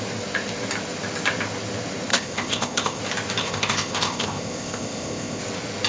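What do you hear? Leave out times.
A spoon repeatedly clinking and scraping against a ceramic bowl as yogurt is stirred together with ground spices.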